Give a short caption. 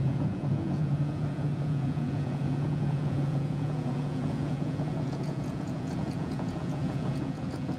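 Volvo tracked excavator's diesel engine running steadily with a faint hydraulic whine.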